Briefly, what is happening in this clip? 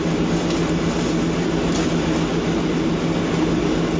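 Steady cabin drone of a Boeing 737-700 on the ground, its CFM56-7B engines running at idle: an even hum with a low, unchanging tone.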